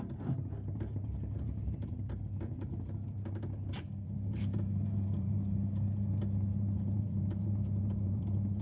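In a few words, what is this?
washing machine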